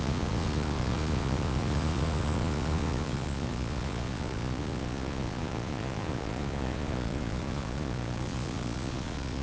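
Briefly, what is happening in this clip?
Steady hiss and hum of self-serve car wash equipment.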